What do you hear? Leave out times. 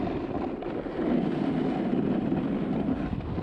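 Ski or snowboard edges scraping and carving across hard-packed groomed snow through a series of turns.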